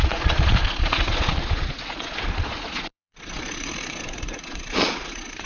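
A fully rigid single-speed bike rattling and clattering over rough trail, with low wind noise on the microphone. The sound cuts out for a moment about halfway through, then comes back quieter with a short rush about five seconds in.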